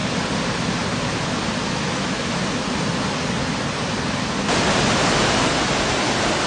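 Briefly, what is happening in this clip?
Waterfall: a brook rushing down over rocks in a steady, unbroken rush of water.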